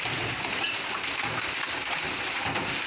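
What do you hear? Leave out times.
Golf-ball-sized hail and heavy rain pelting down: a dense, steady clatter of countless hailstone impacts.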